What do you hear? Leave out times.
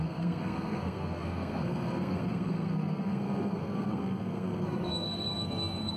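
Cabin sound of a Scania K230UB city bus under way: its five-cylinder Scania DC9 diesel runs steadily with a low hum that drifts in pitch.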